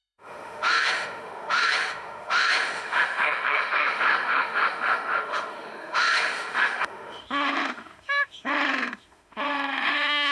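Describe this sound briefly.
A string of animal calls from several clips.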